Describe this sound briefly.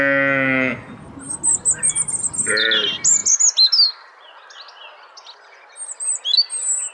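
About five bleats.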